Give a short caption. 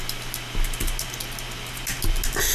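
Typing on a computer keyboard: irregular key clicks and taps as a line of code is entered.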